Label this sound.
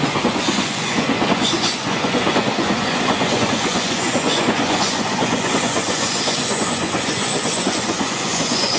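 freight train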